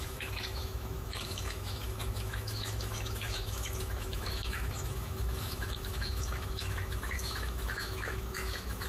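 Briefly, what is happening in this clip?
Small white dog lapping water from an electric pet drinking fountain: a fast run of small wet clicks, with a faint steady hum from the fountain's pump underneath.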